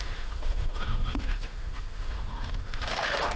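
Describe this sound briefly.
A person's heavy, excited breathing and gasps over a steady low rumble.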